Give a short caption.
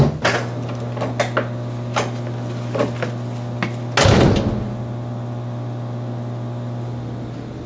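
Elevator doors clunking and clicking.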